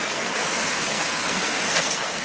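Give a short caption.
Running water of a forest stream: a steady, even hiss with no pauses, stepping slightly up or down in level several times.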